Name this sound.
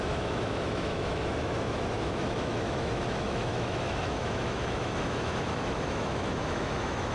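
car engine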